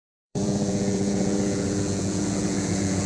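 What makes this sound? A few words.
insects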